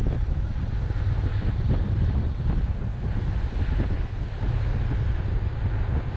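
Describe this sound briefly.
Wind buffeting the microphone of a bicycle-mounted camera at racing speed: a steady, loud low rumble.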